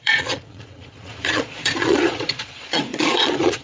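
Flat metal spatula stirring and scraping wet grated carrots and milk against the bottom of a steel pressure cooker, in a run of uneven scraping strokes.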